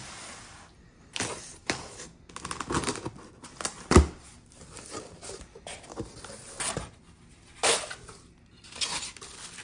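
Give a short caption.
Unboxing: a cardboard box and paper packing handled by hand, with crinkling, rustling and tearing and a run of sharp knocks.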